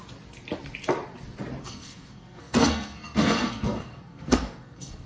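A run of knocks and thumps from household things being handled and set down. The three loudest come about halfway through, with lighter taps before and after.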